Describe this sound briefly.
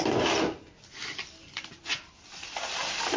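Knocks and clatter of a metal ash tray and a plastic crate being handled.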